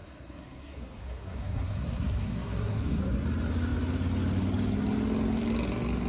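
Vehicle engine running close by, getting louder about a second in and then staying loud and steady.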